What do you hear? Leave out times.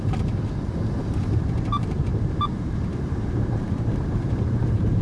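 Pajero Mini kei 4x4's engine droning steadily inside the cabin, with tyre and road noise and scattered clicks and knocks over the rough forest road.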